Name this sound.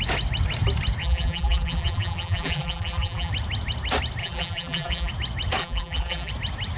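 shovel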